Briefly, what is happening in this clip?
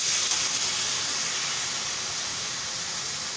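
Masala of onion, tomato paste and ground spices sizzling in hot oil in a steel kadai as it is fried down, a steady hiss that slowly fades.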